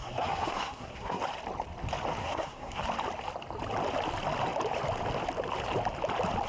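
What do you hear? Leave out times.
War canoe paddles splashing and pulling through the water, with water washing around the boat and an occasional sharper splash or knock.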